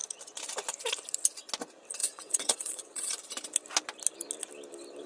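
Hand-held can opener cutting open the lid of a tin of fish: a quick, irregular series of sharp metallic clicks and crunches as the blade levers through the tinplate.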